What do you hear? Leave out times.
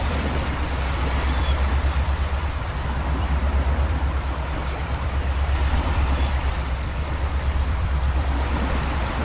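Ferry underway at sea: a steady low drone from the ship under an even rush of wind and water from the hull cutting through choppy waves.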